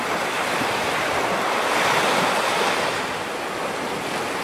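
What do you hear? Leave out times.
Ocean surf breaking on a rocky shore.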